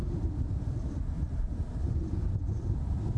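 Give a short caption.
Strong wind buffeting the microphone as a steady low rumble, over the distant running of a jet aircraft's engines.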